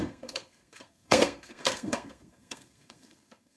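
Metal clamp latches on a galvanized steel dust-collector bin being snapped open and the sheet-metal lid lifted off: a run of metallic clicks and clanks, the loudest about a second in, then a few faint knocks.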